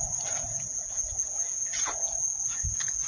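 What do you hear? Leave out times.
Steady, high-pitched insect chorus, an even buzz that never lets up, with irregular footsteps and brushing along the trail.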